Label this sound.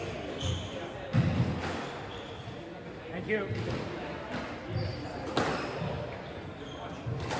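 squash ball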